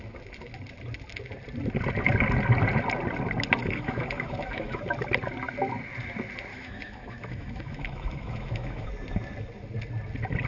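Scuba diver's exhaled bubbles gurgling out of the regulator, heard muffled through an underwater camera housing: a long bubbly swell from about one and a half seconds in, quieter in between, rising again near the end. A sharp click right at the start.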